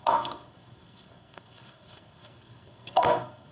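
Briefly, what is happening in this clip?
Soft modeling dough being torn apart, squeezed and pressed by hand, giving irregular short sticky crackles and squelches.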